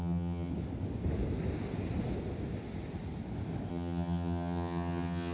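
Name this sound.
ocean surf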